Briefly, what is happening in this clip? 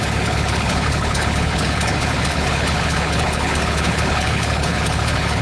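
Tractor engine running steadily, driving a stationary threshing machine by a long flat belt, with the thresher's steady clatter of straw and chaff being beaten out.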